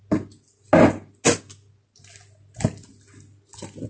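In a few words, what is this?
cutting board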